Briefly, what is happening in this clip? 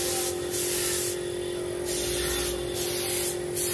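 Air compressor running with a steady hum while a compressed-air spray gun sprays wood polish.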